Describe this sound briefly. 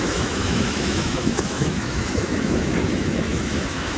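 Wind rumbling steadily and low on the microphone over the wash of surf on a beach.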